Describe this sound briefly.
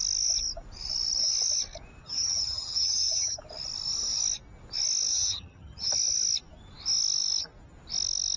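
Oriental magpie-robin nestlings begging for food as the parent feeds them.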